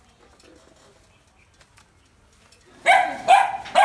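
A dog barking three times in quick succession, about half a second apart, near the end; before that only faint background sound.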